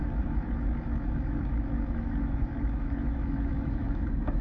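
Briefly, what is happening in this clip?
Steady low rumbling wind noise buffeting the camera microphone while riding along a road.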